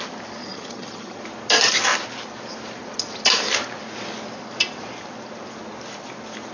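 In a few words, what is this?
spoon and bowl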